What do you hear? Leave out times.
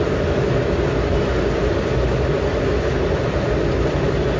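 Hot oil sizzling steadily in an aluminium kadhai as cumin and mustard seeds fry for a tadka, over a low steady hum.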